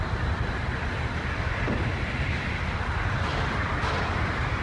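Steady din of heavy construction machinery at a building site: a continuous low engine rumble with a broad hiss over it.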